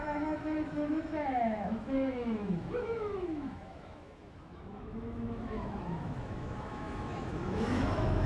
Djurgården, Östermalm, Stockholm, Suecia - Gröna Lund
Parc d'atraccions.
Theme Park.
Parque de atracciones.
Stockholm, Sweden, 9 August 2016, 16:13